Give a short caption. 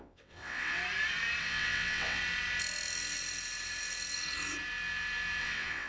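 Jet wood lathe spinning a dowel blank while a turning tool cuts it down to size.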